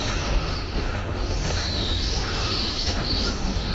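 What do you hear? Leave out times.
Small birds chirping continually in high, rapid twittering calls, over faint regular footsteps on a path and a low wind rumble.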